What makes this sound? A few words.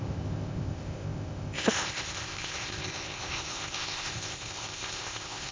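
welding arc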